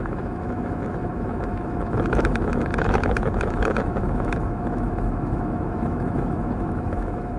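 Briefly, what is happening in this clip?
Car driving, heard from inside the cabin.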